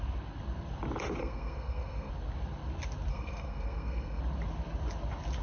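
A sharp click or knock about a second in, then scattered light clicks and taps over a low, steady room hum.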